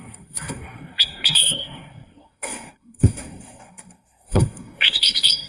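Ruby-throated bulbul (kutilang emas) in a bamboo cage giving short whistled chirps: two rising notes about a second in and a quick cluster near the end. Several sharp thumps come from the bird hopping about the cage, the loudest about three and four and a half seconds in.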